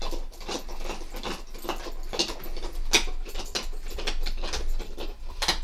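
A dog chewing on a toy ball: irregular small clicks and crackles, several a second, with a few sharper ones.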